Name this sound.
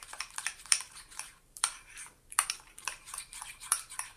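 spoon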